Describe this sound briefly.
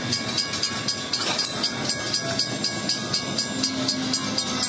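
Two WCH mechanical crossing bells ringing in a fast, even beat over the rumble and clatter of a freight train's covered hopper cars rolling through the crossing.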